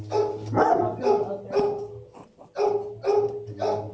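Dog barking repeatedly, about seven sharp barks mostly in quick pairs, with a short pause near the middle, over a steady low hum.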